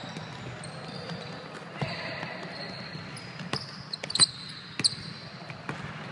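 Basketball game on a hardwood gym court: sneakers squeaking and a ball bouncing, with the sharpest squeaks and thuds about four and four and a half seconds in.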